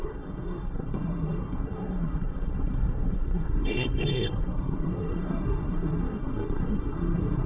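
KTM RC motorcycle's single-cylinder engine running steadily while it is ridden, with a horn beeping twice in quick succession about four seconds in.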